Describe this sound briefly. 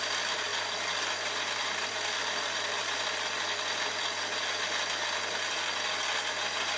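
Milling machine spindle running at speed with a small drill in the chuck.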